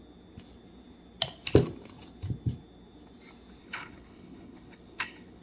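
Small hard clicks and knocks: the plastic brush-cap of a glass bottle of Tamiya plastic cement being put back on and the bottle set down, the loudest about a second in, with two more knocks just after. Lighter ticks follow as plastic model parts are handled.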